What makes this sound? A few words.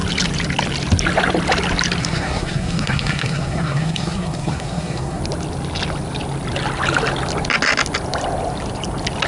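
kayak paddling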